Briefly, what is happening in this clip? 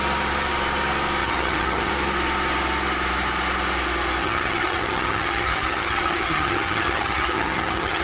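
Case IH Magnum 310 tractor's six-cylinder diesel engine running steadily, heard close to its vertical exhaust stack, with a thin whine that wavers slightly in pitch.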